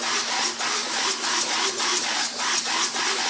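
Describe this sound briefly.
Electric landing-gear retracts and flap servos of an RC model Boeing 737 running as the gear and flaps cycle up: a steady, scratchy mechanical grinding with rapid, irregular ticks.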